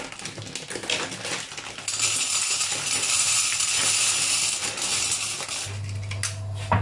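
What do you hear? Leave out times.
A plastic pasta bag crinkling and being snipped open with scissors.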